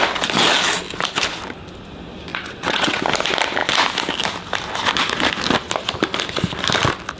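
Foil-lined paper coffee bag crinkling and crackling as it is handled, torn open along its top and its zip pulled apart.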